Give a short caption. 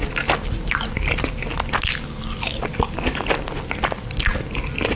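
Close-miked chewing of French fries: soft crunching and biting with sharp mouth clicks at irregular intervals.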